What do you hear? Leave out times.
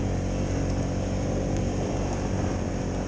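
2016 Polaris Sportsman 570 ATV's single-cylinder engine running under way, its pitch rising and falling with the throttle.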